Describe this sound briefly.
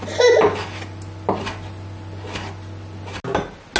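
A chef's knife chopping bacon on a wooden cutting board, with scattered sharp knocks and clinks of kitchen work.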